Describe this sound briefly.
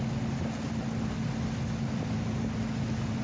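Towboat's engine running steadily at speed over the rush of churning wake water and wind.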